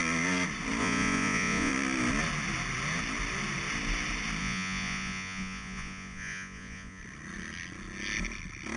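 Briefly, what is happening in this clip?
Dirt bike engine ridden hard round a motocross track, heard on board: it revs up through the gears, drops off the throttle into the corners and pulls away again several times.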